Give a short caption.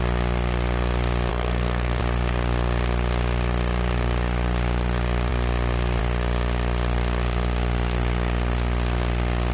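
Steady electrical mains hum and buzz from the recording chain: an unchanging low drone with many evenly spaced overtones, under a constant hiss.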